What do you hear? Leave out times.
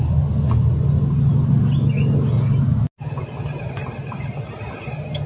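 A steady, high-pitched chorus of insects over a low rumble.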